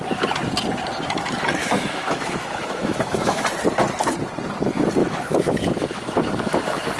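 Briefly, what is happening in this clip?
Choppy water slapping and splashing against the hull of a small boat, with wind buffeting the microphone.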